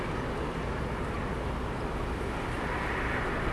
Binnan Rd., 台南市南區喜北里 - Traffic and birds sound
Traffic and birds sound
Zoom H2n MS+ XY